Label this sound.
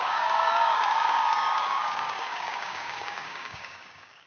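applause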